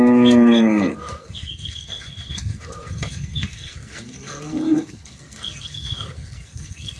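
A calf bawling once, a long moo that drops in pitch as it ends about a second in. Small birds chirp after it, and a shorter, fainter low call comes about four and a half seconds in.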